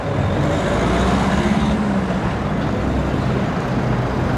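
Steady city traffic noise, with a road vehicle's engine humming close by.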